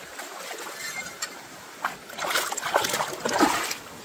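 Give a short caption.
Shallow rocky stream flowing steadily.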